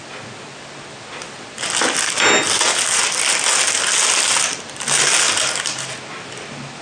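Thin plastic bags crinkling as metal cutlery is handled and pulled out of them, with one sharp metallic clink about two seconds in. The crinkling comes in two spells, the first longer.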